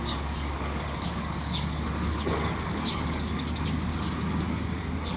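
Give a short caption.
Outdoor street ambience.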